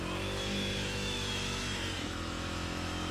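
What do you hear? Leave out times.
Dirt bike engine running throughout.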